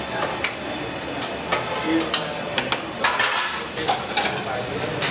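A long-handled strainer clinking, knocking and scraping against a stainless-steel cooking pot as greens are scooped out. The short metal clinks come at irregular intervals over a steady hiss and are busiest a little past the middle.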